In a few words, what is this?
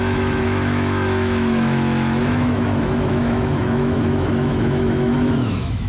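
race car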